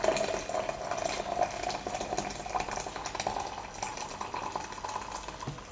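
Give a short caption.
Hot water poured in a steady stream from a kettle into a glass cafetiere, preheating the glass.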